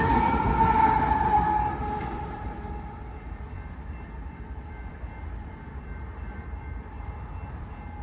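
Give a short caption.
Loaded coal train's hopper cars rolling past at close range: a steady heavy rumble with wheel clatter and knocks over the rail joints.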